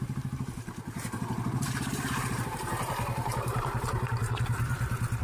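Water running down a small rocky hill stream. Underneath runs a steady, fast, low throb, with a few faint ticks near the end.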